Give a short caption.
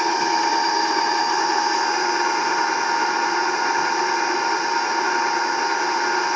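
A Baldor 7.5 hp three-phase electric motor running unloaded on a Mitsubishi S500 variable frequency drive rated at only about half a horsepower: a steady electric whine with several held tones.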